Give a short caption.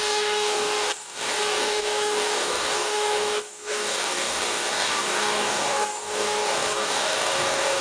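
Hyundai KV2000 vertical machining centre milling metal: the spindle and cutter run steadily, giving a whine of several steady pitches over a rushing cutting noise.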